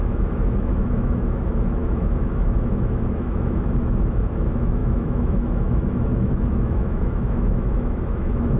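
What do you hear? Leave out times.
Steady road noise heard inside a moving car's cabin: a continuous low rumble of tyres and engine while cruising at road speed.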